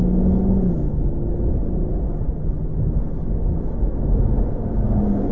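A car's engine and road noise heard from inside the cabin while driving: a steady low rumble with a faint engine tone that holds, then drops about a second in.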